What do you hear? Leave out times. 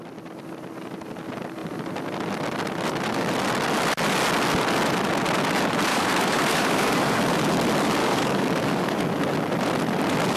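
Steady rush of wind buffeting the microphone, mixed with the drone of a light aircraft's engine in flight, recorded from an open microlight cockpit.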